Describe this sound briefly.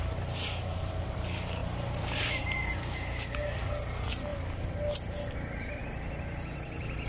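Insects chirring steadily in a high-pitched, unbroken drone.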